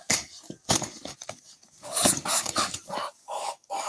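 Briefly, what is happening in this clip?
Muscovy drake and rooster fighting.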